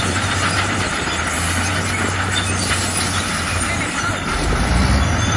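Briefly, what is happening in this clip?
Crawler bulldozer working: its diesel engine running steadily under a continuous metallic track noise.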